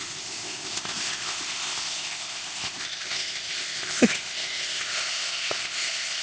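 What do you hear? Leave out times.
Mixed vegetables stir-frying in hot oil in a skillet, stirred with a wooden spoon.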